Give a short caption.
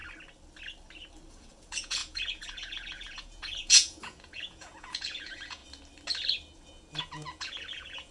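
Budgerigars chirping and warbling in a continuous chatter.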